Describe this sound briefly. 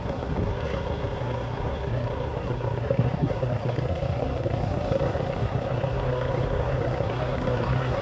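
2001 John Deere 6410 tractor's John Deere 4045T four-cylinder diesel engine running at raised speed.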